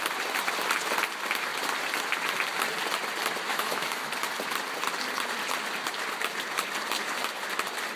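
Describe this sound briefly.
A large audience applauding.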